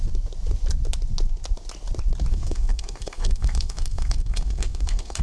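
Irregular sharp clicks and knocks, several a second, over a steady low rumble.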